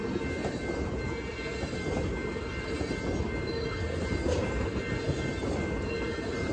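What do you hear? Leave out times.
Freight train of tank cars and boxcars rolling past at a grade crossing: a steady rumble and clatter of the wheels on the rails, with thin steady high-pitched tones above it.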